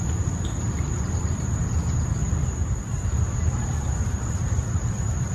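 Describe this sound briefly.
Steady high-pitched drone of an insect chorus, crickets, holding one unbroken note, over a low steady rumble.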